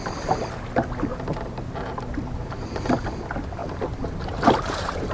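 Small waves slapping against the hull of a fishing boat in scattered light knocks, over a faint steady low hum.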